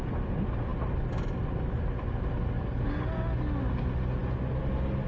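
Car driving slowly along a dirt road, heard from inside the cabin: a steady low engine hum with tyre noise on the dirt.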